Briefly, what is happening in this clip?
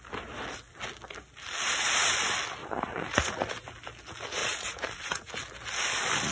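Rubber-gloved hands squeezing and kneading soaked soap in thick foamy water: wet squelching and crackling lather.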